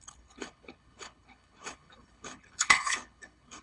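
A person chewing a mouthful of tuna and raw vegetables close to the microphone: short chewing sounds about every half second, with a louder, longer burst about three seconds in.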